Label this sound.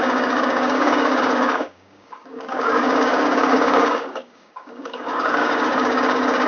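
sewing machine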